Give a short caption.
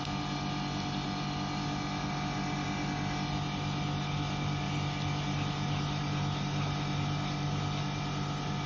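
Carrier 38QCA outdoor air-conditioning condensing unit running.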